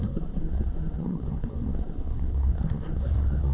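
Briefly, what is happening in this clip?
Steady low rumble of background noise, with a couple of faint light clicks.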